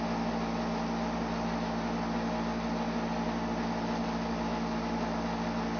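Steady low hum with a faint even hiss: background noise of the microphone and room.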